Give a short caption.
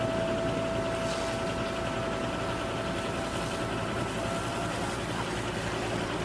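Heavy-equipment engine running steadily.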